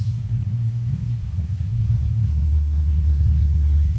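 A low, steady rumble with no speech, growing louder in the second half.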